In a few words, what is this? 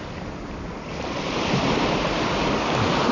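ocean waves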